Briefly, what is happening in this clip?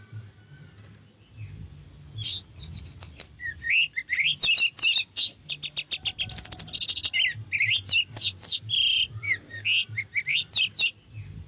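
Orange-headed thrush singing in bursts.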